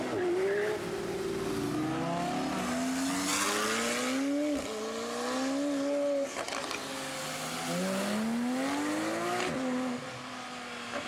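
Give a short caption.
McLaren twin-turbo V8 supercars accelerating hard past, one clip after another: the exhaust note climbs with the revs and drops back at each gear change, many times over.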